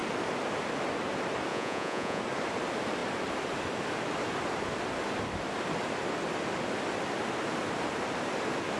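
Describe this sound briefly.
Swollen, muddy floodwater rushing and churning over broken concrete and debris in a river channel: a loud, steady rush of water.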